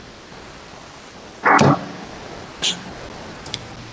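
A lull on an online meeting's open microphones, broken about halfway by one short, sharp noise, then a fainter soft puff and a tiny click.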